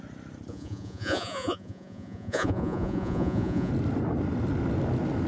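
Motorcycle running with wind on the microphone, heard from a camera on the bike. It is fairly quiet at first, with a brief voice-like sound partway through. After a sharp click about two and a half seconds in, the engine and wind noise become much louder and stay steady.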